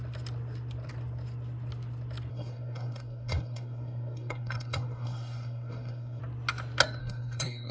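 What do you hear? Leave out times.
Small clicks and ticks of a Phillips screwdriver and 4-40 machine screws being tightened into the aluminum mounting bracket of a transceiver's amplifier module, over a steady low hum.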